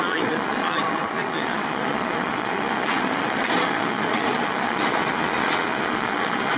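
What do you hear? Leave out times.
ScotRail Class 158 diesel multiple unit pulling slowly into the platform, its underfloor diesel engines running steadily. The sound grows gradually louder as the train draws alongside, with a few sharp clicks from the wheels and running gear.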